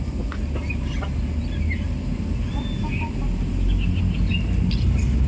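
Small birds chirping in short scattered calls over a steady low rumble that grows louder near the end.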